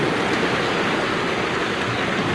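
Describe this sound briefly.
Small sea waves washing over a rocky, pebbly foreshore: a steady rush of surf that swells and eases gently.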